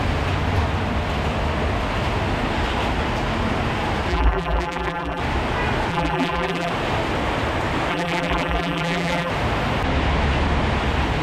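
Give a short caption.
Heavy rain pouring down, a dense steady hiss with a low rumble underneath.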